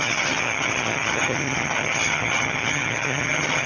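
A steady hiss throughout, with a thin high tone held in it. Faint, indistinct voices speak briefly about one and a half seconds in and again around three seconds.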